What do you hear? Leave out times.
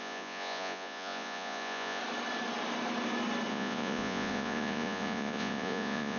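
Steady low drone of a running engine at the fire scene.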